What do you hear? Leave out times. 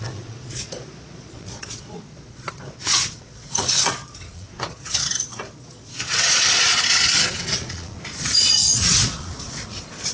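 Metal hand tools clinking and knocking.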